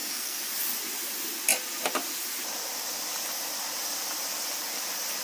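Steady background hiss with a few short, sharp clinks a little under two seconds in and again just after two seconds.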